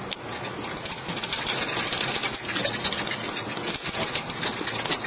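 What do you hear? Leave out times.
A Pomeranian's claws and paws scratching and pattering: a long, irregular run of small clicks and scrabbles.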